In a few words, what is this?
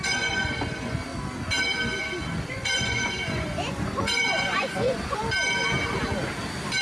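locomotive bell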